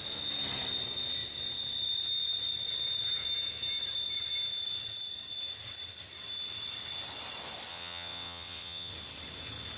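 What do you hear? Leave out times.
Double-stack intermodal well cars of a freight train rolling past at a steady speed. The steel wheels squeal with several steady high-pitched tones over a continuous low rumble of the trucks on the rail.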